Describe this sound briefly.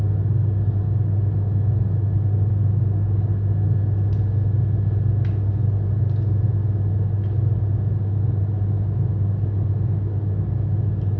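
A steady low hum, as of a running appliance motor or fan.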